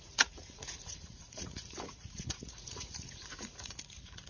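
Gill net being hauled and cleared of fish by gloved hands: nylon mesh rustling, with scattered small clicks and taps, a sharp click about half a second in, all over a low steady rumble.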